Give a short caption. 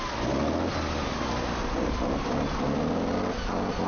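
An off-road 8x8 trial truck's diesel engine revving hard as it pushes through deep mud, its pitch rising and falling again and again under load, with a high whine that follows the revs.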